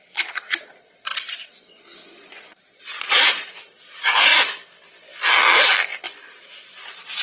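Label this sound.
zipper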